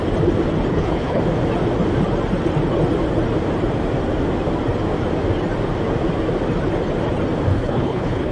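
Steady low rumble of a car travelling at highway speed, heard from inside the cabin: tyre and road noise with the engine underneath, unchanging throughout.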